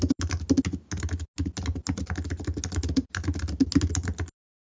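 Computer keyboard typing: a fast run of key clicks that starts a moment in, breaks off briefly a few times, and stops shortly before the end.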